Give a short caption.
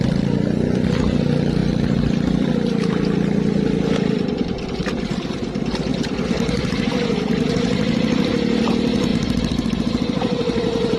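An engine running steadily, its pitch wavering a little.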